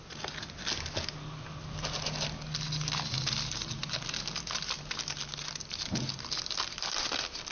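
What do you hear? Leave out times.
Crinkly packaging being handled and unwrapped by hand: irregular rustling and crackling.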